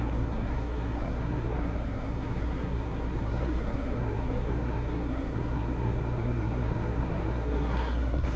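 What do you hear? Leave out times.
Mercedes-Benz Citaro city bus idling at a stop, its engine giving a steady low hum.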